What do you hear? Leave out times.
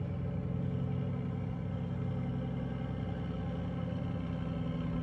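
Diesel engine of a loaded dump truck working hard as it drives up through deep sand, a steady low drone whose pitch shifts a little as the revs change.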